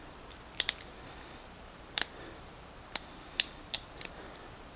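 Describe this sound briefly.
About nine sharp, irregular clicks, each loud, short and dry, from a small stone arrowhead as its side notch is pecked with a pointed tool; each click is a tiny flake breaking off the edge.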